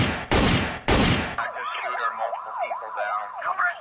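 Three gunshots in quick succession, about half a second apart, each with a long ringing tail. They are followed by several overlapping emergency sirens wailing up and down.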